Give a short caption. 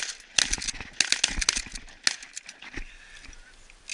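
Canada geese honking: a quick, uneven series of short, harsh calls.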